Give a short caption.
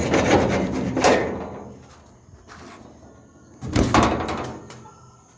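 A jammed wooden door being pushed and rattled without opening.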